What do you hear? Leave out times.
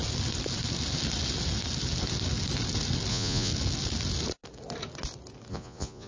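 Fire of dry grass and twigs burning, crackling with many sharp pops over a steady hiss.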